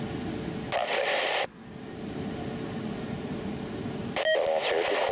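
Airband radio receiver tuned to air traffic control: a short burst of static hiss about a second in, then near the end a click and a brief beep followed by a longer hissy transmission, over a steady low background noise.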